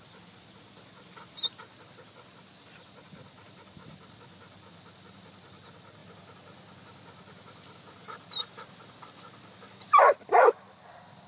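A dog barks twice in quick succession near the end, two short loud barks about half a second apart, over a faint steady high-pitched hiss.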